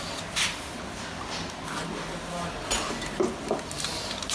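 A few light clicks and taps of metal fittings being handled on the engine, over a faint steady hum. The sharpest clicks come about three and a half seconds in and near the end.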